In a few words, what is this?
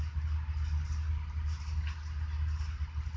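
rumble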